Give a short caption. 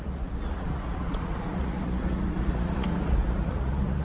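Road traffic: car engines running with a steady low hum under a haze of general traffic noise.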